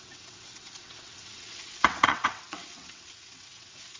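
Fried rice sizzling in a frying pan as cooked white rice is tipped in onto the vegetables and stirred with a spatula. A quick run of loud knocks and scrapes against the pan comes about two seconds in.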